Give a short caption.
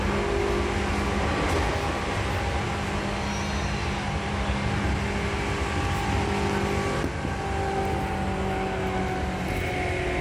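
Seibu 2000 series electric train heard from inside the car: a steady hum under a motor whine that falls slowly in pitch as the train slows toward the next station.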